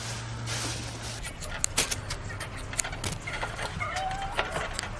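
Scissors snipping through a bull's thick, curly hair, a string of short, sharp snips at an uneven pace.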